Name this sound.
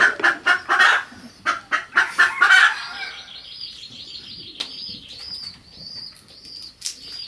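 chicken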